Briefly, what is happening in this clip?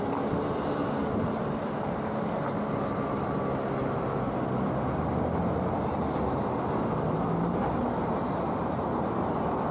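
Steady noise of heavy city traffic: the engines and tyres of cars, vans and buses moving slowly along a busy avenue.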